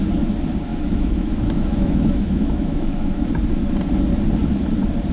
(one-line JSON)
{"title": "old grain mill in Panelia: john grzinich - panelia mill grinding wheel", "date": "2009-08-08 11:34:00", "description": "close up recording of the functioning grinding wheel at work inside the panelia village grain mill", "latitude": "61.23", "longitude": "21.97", "altitude": "38", "timezone": "Europe/Helsinki"}